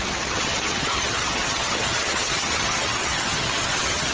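Heavy rain falling steadily: a dense, even hiss with a few sharper drop ticks now and then.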